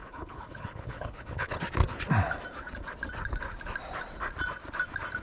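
A hunting dog panting close by, with a brief low thump about two seconds in.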